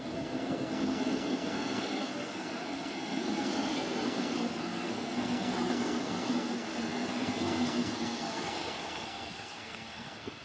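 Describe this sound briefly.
Electric-locomotive-hauled double-deck passenger train rolling past along a station platform.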